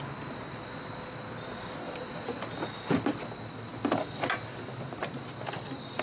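Hands working wiring and plastic trim under a truck's dashboard: a few sharp clicks and taps about three and four seconds in, over a steady faint high-pitched whine.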